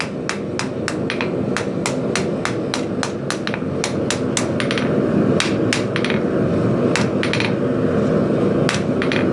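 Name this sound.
hammer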